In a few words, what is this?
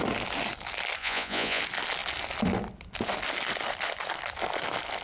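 plastic bag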